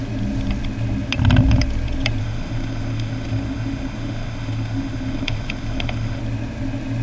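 A car's engine and road noise heard from inside the cabin as the car rolls slowly: a steady low hum, with a brief knock about a second in.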